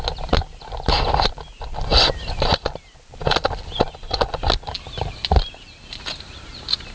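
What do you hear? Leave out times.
Handling noise.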